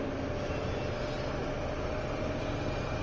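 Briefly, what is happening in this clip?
The parallel-twin engine of a Kawasaki Versys 650 idles.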